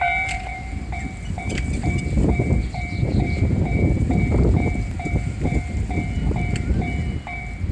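Japanese railroad crossing alarm ringing its repeated two-tone "kan-kan" ding, a little over twice a second, while the crossing barrier is down. A low rumbling noise runs underneath.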